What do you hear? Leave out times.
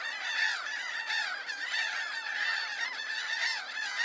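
A flock of gulls calling all at once.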